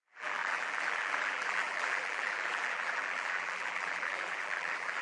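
Applause from a chamber full of deputies clapping. It sets in a moment after a very short silence and keeps up at an even level.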